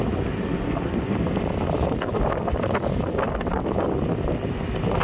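Strong, gusty wind buffeting the microphone in a sailboat's cockpit: a loud, steady low rush that swells and eases with the gusts.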